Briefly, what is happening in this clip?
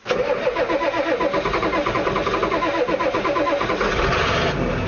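Ford diesel truck engine starting.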